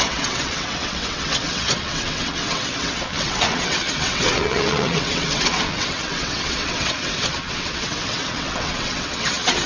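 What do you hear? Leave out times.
Mushroom sawdust bag-filling and sealing machine running.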